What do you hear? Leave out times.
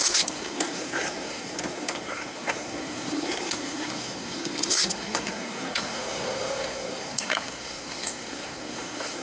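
Metal hand tools clinking and clanking against bolts and brackets as a car's upper engine mount is unbolted with a socket wrench and lifted out: scattered sharp clinks, some in quick runs of a few.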